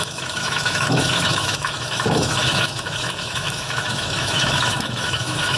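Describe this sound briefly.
Melted ghee pouring into a steel pot and heating in it, a steady faint hiss with a few soft knocks.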